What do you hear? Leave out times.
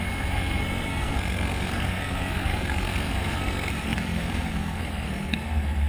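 Go-kart engine running at racing speed, heard from onboard the kart with a deep rumble of wind and vibration on the camera.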